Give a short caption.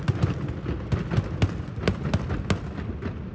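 Daytime aerial fireworks.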